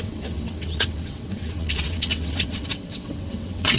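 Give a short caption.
Inside a parked car: a steady low hum with a scattering of sharp clicks and knocks, like small objects being handled in the cabin.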